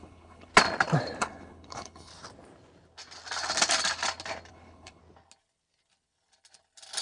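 Tarp strap buckle and pole hardware clinking, with one sharp clink about half a second in, then tarp fabric rustling as it is pulled down into a new pitch. The sound drops out completely for about a second near the end.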